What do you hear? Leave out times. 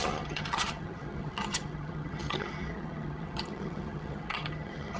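Scattered light clicks and rattles of wires and small parts being handled at a workbench, irregular and about eight in all, over a faint steady low hum.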